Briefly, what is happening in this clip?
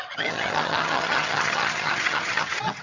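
People laughing.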